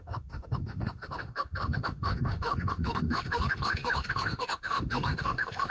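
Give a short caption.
Partridge calling in long runs of rapid, repeated clucking notes, broken by short pauses, over a low rumble of wind on the microphone.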